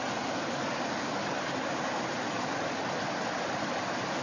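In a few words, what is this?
stream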